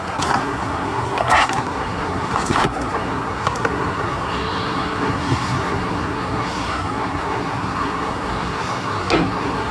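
Steady running noise of an Amtrak passenger coach rolling along the rails, heard from inside the car. A few short knocks and rustles of the camera being handled come through about a second, one and a half and two and a half seconds in, and again near the end.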